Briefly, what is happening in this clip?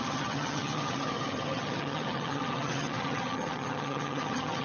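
Suzuki Raider R150 carburettor-type motorcycle's single-cylinder four-stroke engine idling steadily.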